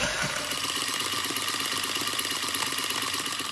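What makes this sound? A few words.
model engine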